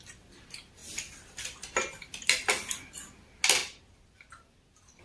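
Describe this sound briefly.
Eating sounds: bites and chewing of crunchy bread pizza, heard as scattered short sharp crunches and clicks with no steady rhythm.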